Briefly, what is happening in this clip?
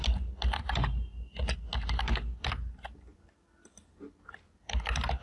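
Computer keyboard typing: rapid key clicks in four bursts with short pauses between them.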